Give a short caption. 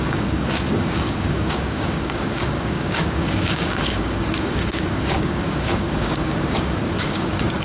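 Slime being stretched, folded and kneaded by hand, making irregular sticky clicks and pops.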